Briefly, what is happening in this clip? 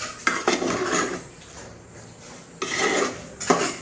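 A spoon scraping and knocking against the inside of a metal cooking pot as it stirs thick egg masala gravy, in several short bouts with pauses between.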